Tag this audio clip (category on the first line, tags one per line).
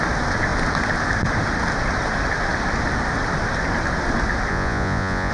Soundscapes > Nature
nature
phenological-recording